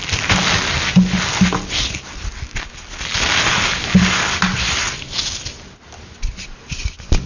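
Dry blocks of reformed coloured powder being crushed, crunching and crumbling in repeated strokes with a few soft thumps. It goes quieter a little past the middle, then a few sharp crackles come near the end.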